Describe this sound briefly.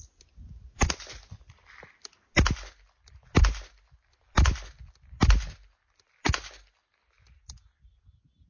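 Heritage Rough Rider .22 LR single-action revolver firing.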